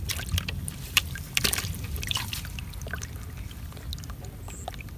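Small splashes and knocks of water in a plastic bucket as a freshly caught fish is let go into it and flaps, a quick cluster of them in the first two to three seconds, then settling.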